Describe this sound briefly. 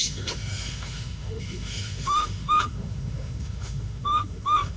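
Infant macaque crying.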